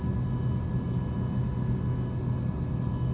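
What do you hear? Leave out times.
Cabin noise of an Embraer ERJ 145 at full takeoff power: its rear-mounted Rolls-Royce AE 3007 turbofans and the airflow make a steady low rumble.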